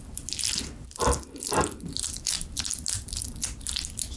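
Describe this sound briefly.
Close-miked eating sounds: chewing and wet, sticky mouth and food noises, heard as an irregular run of sharp, crisp clicks.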